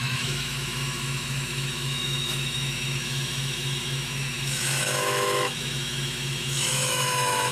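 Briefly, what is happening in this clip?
A WEN 3420T benchtop mini wood lathe starts up and runs with a steady motor hum.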